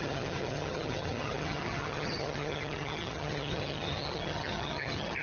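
Bird chirps: a few short, high single notes scattered through, most of them in the second half, over a steady low hum.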